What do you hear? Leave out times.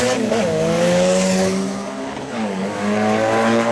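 Import drag race cars accelerating down the strip.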